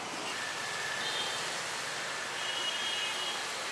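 Heavy tropical squall rain pouring steadily, with a few faint short high beeps in the middle.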